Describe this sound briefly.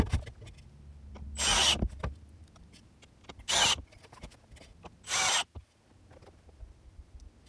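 Power drill driving screws into corrugated steel roofing panels.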